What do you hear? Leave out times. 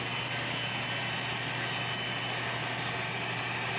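Sound-equipped model BNSF SD70ACe diesel locomotives playing simulated EMD prime mover sound as a model coal train runs. It is a steady low engine hum over a constant hiss.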